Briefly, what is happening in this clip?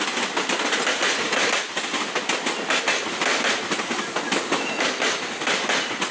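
New York City subway trains running over switches and rail joints.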